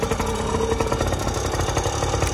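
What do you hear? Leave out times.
Yamaha PW50's 49cc two-stroke single-cylinder engine running at low throttle after being eased off, a steady rapid putter as the small dirt bike rolls slowly.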